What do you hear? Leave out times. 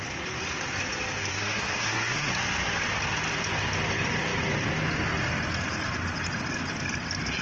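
R134a refrigerant hissing steadily out of a car's air-conditioning system through the manifold gauge hoses as the system is discharged, with a steady low rumble underneath.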